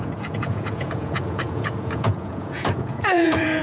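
Steady low road and drivetrain rumble inside the cabin of a moving Bentley Bentayga, with a man laughing quietly over it and a short drawn-out voiced sound, falling then held, near the end.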